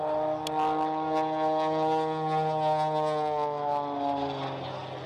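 Boeing Stearman biplane's radial engine and propeller droning steadily during an aerobatic display, the pitch dropping and the sound fading over the last second or two.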